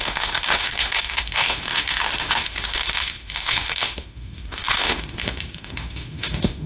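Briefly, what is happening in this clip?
Foil booster-pack wrapper crinkling and being torn open.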